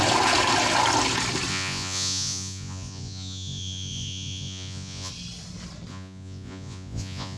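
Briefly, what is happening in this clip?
A 1985 American Standard Afwall flushometer toilet flushing.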